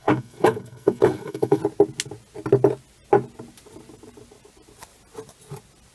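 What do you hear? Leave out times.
Glass bottles being handled and set down on a wooden surface.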